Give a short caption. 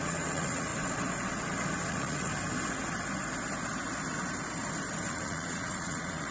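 SCAG Turf Tiger zero-turn mower's Caterpillar diesel engine running steadily under load, its deck cutting tall grass.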